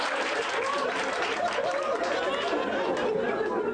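Audience laughing and reacting, many voices at once in a steady wash.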